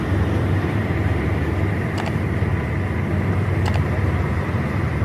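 Helicopter flying by, a steady engine and rotor drone with a low hum, with three faint clicks spaced through it.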